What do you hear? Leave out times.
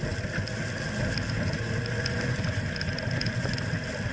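A 2015 Jeep Wrangler JKU Rubicon, with its 3.6-litre V6, running down a steep sand dune, heard from under the vehicle: a steady low engine drone with the tyres churning through loose sand.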